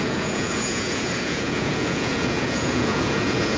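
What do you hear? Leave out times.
Freight cars of a long mixed freight train rolling past: steady noise of steel wheels on rail with a thin, steady wheel squeal.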